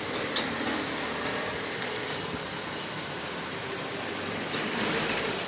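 Metal tongs click twice against a wire grill in the first second, over a steady rushing background noise.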